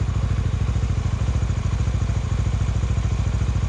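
Honda Winner X's 150 cc single-cylinder engine idling steadily, heard close up beside the crankcase, with even, rapid pulsing. It runs on Motul 5100 10W-30 oil, and the owner finds it not very rattly with that oil.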